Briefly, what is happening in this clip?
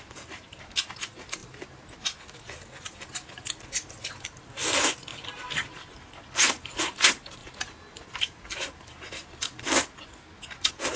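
Close-up eating sounds: noodles slurped from chopsticks and wet chewing. They come in irregular short bursts.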